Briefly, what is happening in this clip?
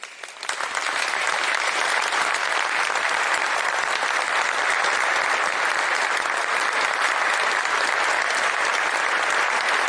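Audience applauding.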